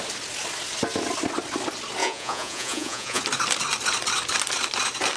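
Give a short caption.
Kitchen prep clatter: a knife and gloved hands working fried fish cake sheets on a plastic cutting board and into a steel tray. Many small clicks and knocks sound over a steady hiss.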